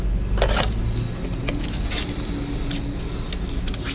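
Trading cards and clear plastic card sleeves being handled: a few faint, scattered crinkles and light clicks over a low steady hum.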